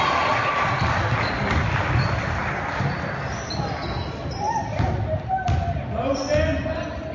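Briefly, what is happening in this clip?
Basketball game in an echoing gym: players' and spectators' voices calling out across the court, with a basketball bouncing on the hardwood floor.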